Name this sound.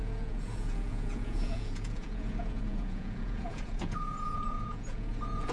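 backhoe loader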